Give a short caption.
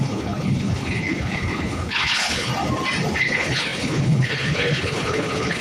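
Paris Métro MF67 train running through the station with wheel clatter on the rails.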